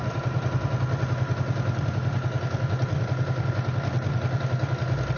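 Domestic electric sewing machine running steadily while sewing a decorative stitch: a fast, even needle rhythm over a faint motor whine.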